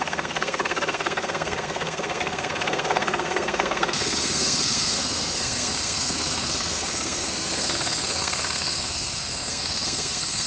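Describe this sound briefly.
UH-60 Black Hawk helicopter.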